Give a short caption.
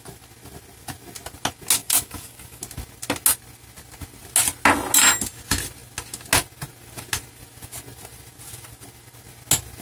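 Sharp plastic clicks and snaps as the underside panel of a Dynabook Satellite Pro C50-H-11B laptop is pried and unclipped around its edge with a thin pry tool and fingers.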